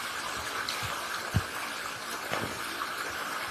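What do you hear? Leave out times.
Heavy rain, a steady rushing hiss of falling and running water.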